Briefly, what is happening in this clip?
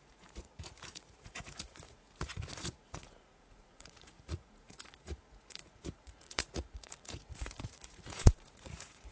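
Slime being squished and stretched by hand close to a microphone for ASMR: irregular sticky crackles and clicks that come in bunches with short pauses between them.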